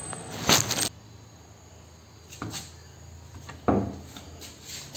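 A handful of separate clunks and knocks from a car side-mirror assembly and door trim being handled and fitted against the door. The loudest is a quick double knock about a second in, with a heavier clunk near the four-second mark.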